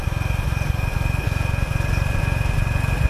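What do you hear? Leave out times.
Motorcycle engine running steadily as the bike is ridden, a dense low rumble, with a thin steady high-pitched whine over it.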